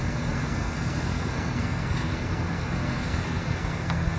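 A motor running steadily in the background with a low rumble, with a few faint light clicks.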